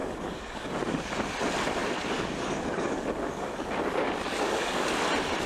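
Wind buffeting the camcorder microphone, mixed with the wash of sea waves, as a gusting, uneven rush.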